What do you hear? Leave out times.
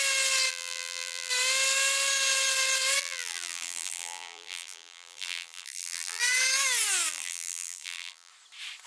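Electric random orbital sander switched on and off several times: its high whine rises as the motor spins up, holds steady and falls away as it stops.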